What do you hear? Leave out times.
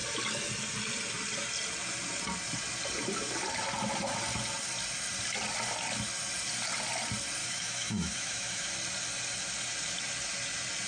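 Toilet flushing and its tank refilling through a newly fitted Fluidmaster fill valve: a steady rush of water.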